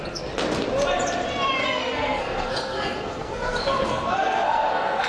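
A futsal ball being kicked and bouncing on a sports-hall floor, with repeated short thuds, amid players' shouts, all echoing in a large hall.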